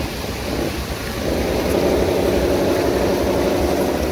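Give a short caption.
Electric motors and gearboxes of scale RC crawler trucks whining as they crawl over rock and through mud and shallow water.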